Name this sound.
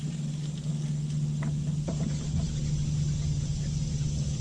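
boat motor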